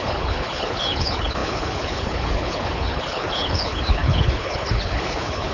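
Wind buffeting the microphone in low gusts, with small songbirds chirping high and short in a few brief clusters, about a second in and again around four seconds.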